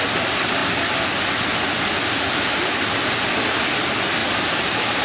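Steady, loud rushing noise, even and unbroken, with faint traces of voices beneath it.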